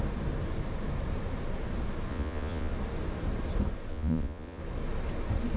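Steady low rumble of an airliner cockpit while the aircraft taxis, with a brief steady hum joining near the end.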